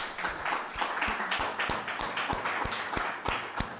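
Small audience applauding, with single hand claps standing out sharply over the general clapping.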